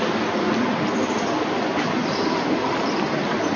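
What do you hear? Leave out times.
Outdoor ambience.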